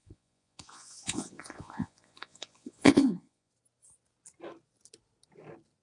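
Crinkling and rustling of poly burlap deco mesh and a plastic bag of zip ties being handled in short, irregular bursts, with one short vocal sound a little over two and a half seconds in.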